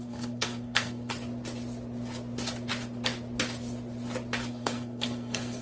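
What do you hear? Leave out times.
A deck of tarot cards being shuffled by hand.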